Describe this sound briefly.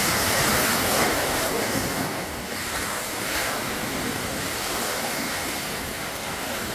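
Sea surf breaking and washing onto a pebble beach, with wind on the microphone.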